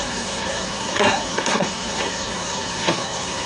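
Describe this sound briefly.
A handful of short knocks and clunks of metal parts being handled.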